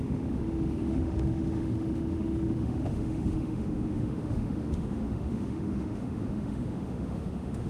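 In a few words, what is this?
car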